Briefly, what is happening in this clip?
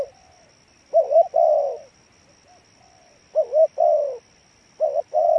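Spotted dove cooing.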